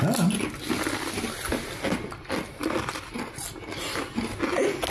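Crisp chili cheese chips being bitten and chewed, a scatter of short crunches. A chip bag starts to crinkle loudly right at the end.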